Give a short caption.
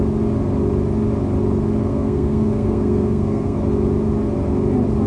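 A steady low hum with a few held tones, unchanging throughout.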